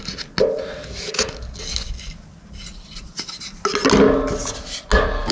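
Clicks, knocks and scrapes of a wooden push stick and hands working against the steel frame of a bandsaw mill around a bolt, then louder clanks in the last two seconds that ring on briefly like struck steel.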